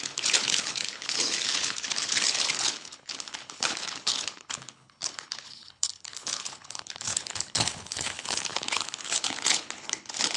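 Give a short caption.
Thin plastic bags, a black bag and clear plastic wrapping, crinkling and rustling as they are handled and pulled open around an object. The rustle comes in long runs with a couple of short lulls.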